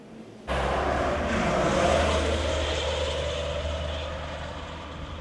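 Engine noise with a steady low hum that cuts in suddenly under a second in, then slowly fades away.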